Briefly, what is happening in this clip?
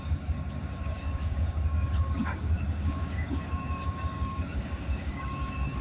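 Freight train led by diesel locomotives rolling slowly past close by.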